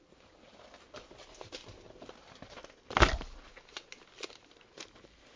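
Rustling and crinkling of a plastic-film-covered diamond painting canvas and its cellophane-wrapped kit bags being handled, in scattered short rustles with one louder crackle and thump about halfway through.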